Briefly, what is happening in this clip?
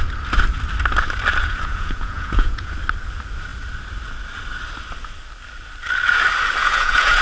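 Skis sliding and hissing over wind-packed snow on a downhill run, with wind buffeting the camera microphone as a steady rumble.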